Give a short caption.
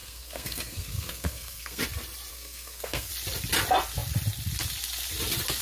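Food frying in a pan.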